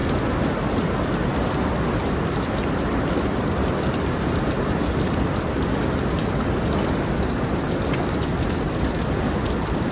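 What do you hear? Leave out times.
Steady rain falling.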